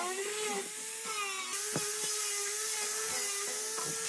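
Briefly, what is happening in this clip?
Handheld electric sanding of bent plywood strips: a sander's motor whining, its pitch wavering up and down as it is pressed into the wood.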